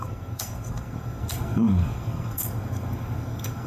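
Wet mouth sounds from eating hot-sauced chicken feet: four sharp lip smacks or chewing clicks about a second apart, with a brief falling hum around two seconds in.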